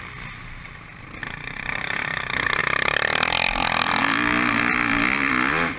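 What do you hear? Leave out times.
Motocross bike engine, heard from a camera mounted on the bike, revving up and falling back again and again as it is ridden round the dirt track, with a few sharp knocks over bumps and landings.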